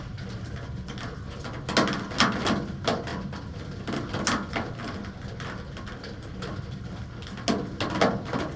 berlin, friedelstraße: backyard window - the city, the country & me: backyard window, snowmelt, water dropping on different window sills
snowmelt, water dropping on different window sills, recorder inside of a double window
the city, the country & me: february 3, 2010